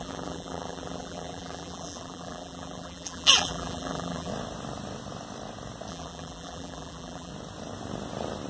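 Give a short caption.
A kitten purring faintly and steadily, in an even rhythmic pulse.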